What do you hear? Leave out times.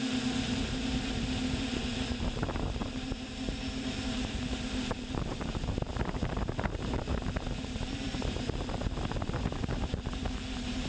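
A multirotor drone's electric motors and propellers humming steadily in flight, heard close up from a camera on the craft, a constant tone with several overtones.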